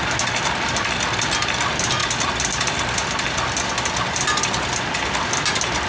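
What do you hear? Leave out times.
Wind-driven wooden whirligig running: its spinning propellers whirr steadily while its wooden shaft, gear wheels and figures keep up a rapid, irregular clicking and clacking, including the tap-dancer figure's shoe tapping on its board.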